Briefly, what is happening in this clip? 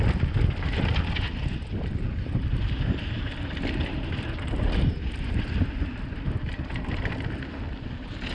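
Wind rushing over the microphone with the rattle and crunch of a mountain bike riding a dirt trail, tyres and frame clattering over bumps.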